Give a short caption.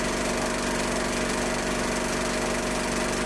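Steady machine-like hum over an even hiss, unchanging throughout.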